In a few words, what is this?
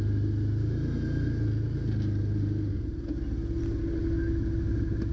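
UTV engine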